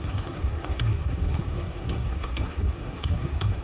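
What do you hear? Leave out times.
Typing on a backlit computer keyboard.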